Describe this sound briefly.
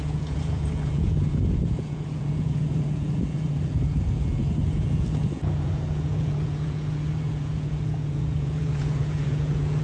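Motor yacht's diesel engines running at manoeuvring speed: a steady low hum that shifts slightly in level and pitch a few times.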